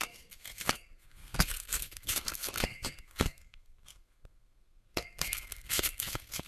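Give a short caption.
Metal grating and clattering: a metal object scraped and knocked against metal in dense runs of clinks and scrapes.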